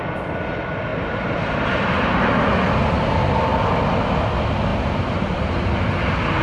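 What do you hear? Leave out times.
KTX high-speed train passing.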